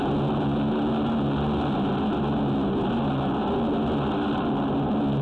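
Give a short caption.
High-pressure sewer jetter running with its root-cutter nozzle blasting water through the pipe.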